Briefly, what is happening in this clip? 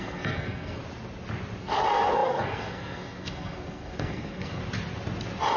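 A man breathing hard while doing fast cross-body mountain climbers, with three loud, forceful breaths.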